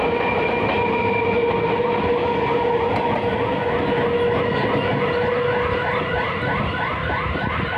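Electric multiple-unit local train, a 12-coach BEML rake, running along the platform. Wheel and rail rumble carries a steady whine, and in the second half a quick warbling sound repeats about three times a second. The sound eases slightly near the end.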